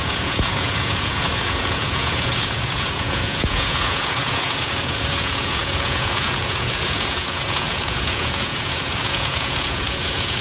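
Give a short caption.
Shielded metal arc (stick) welding with a cellulose pipeline electrode on steel pipe.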